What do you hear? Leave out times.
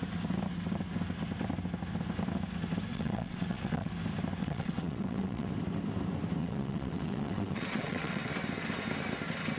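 Mitsubishi Lancer Evolution rally cars' turbocharged four-cylinder engines running steadily as they drive on gravel.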